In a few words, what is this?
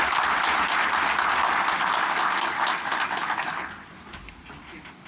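audience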